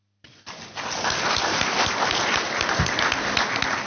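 Audience applauding, with many individual claps. It starts after a brief dead silence about half a second in.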